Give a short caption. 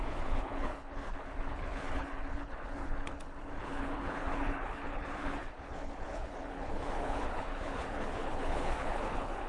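Wind buffeting the action-camera microphone on a moving electric mountain bike, with tyre and ride noise surging unevenly and a thin, steady hum underneath.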